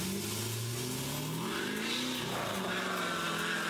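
Lifted pickup truck's engine accelerating as the truck pulls away. Its pitch climbs for about two seconds, drops about two and a half seconds in, then rises again and holds steady.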